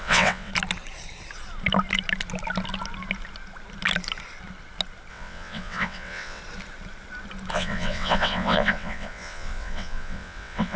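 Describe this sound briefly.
River water sloshing and slapping against a waterproof action-camera housing held half-submerged at the surface.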